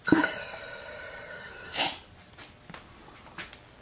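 Compressed air hissing from a rubber-tipped air nozzle pressed into an automatic transmission case passage to air-check the D (low/reverse) clutch. The hiss starts with a thump about a third of a second in and ends with a louder burst of air at about two seconds, followed by a few light metallic clicks.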